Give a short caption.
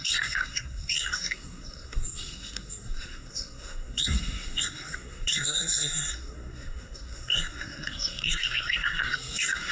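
Several birds calling, quick series of short high chirps overlapping throughout.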